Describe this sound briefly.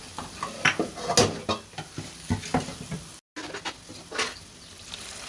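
Onion-tomato masala sizzling in a granite-coated pan while a wooden spatula stirs it, scraping and knocking against the pan again and again.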